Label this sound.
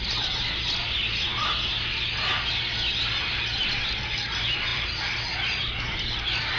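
lovebird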